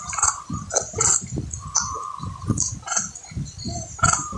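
A long-tailed macaque chewing food with its mouth open: faint, irregular clicks and crackles.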